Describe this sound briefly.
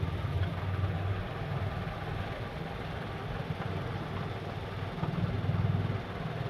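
A vehicle's engine running steadily while moving along a road, a low pulsing hum over a steady hiss of road and wind noise.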